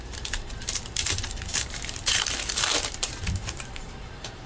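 Foil trading-card pack wrapper crinkling and being torn open, with a string of sharp rustles and the longest, loudest rip about two and a half seconds in.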